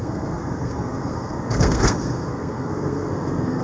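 Steady low rumble of a car's engine and tyres on the road, heard from inside the cabin while driving.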